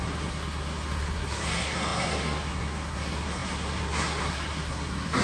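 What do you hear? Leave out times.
Truck's diesel engine idling steadily.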